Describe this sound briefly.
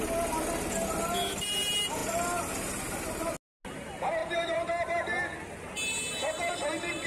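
A street rally crowd: many men's voices talking and calling out over one another.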